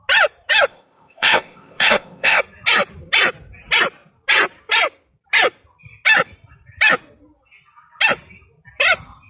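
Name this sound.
monkey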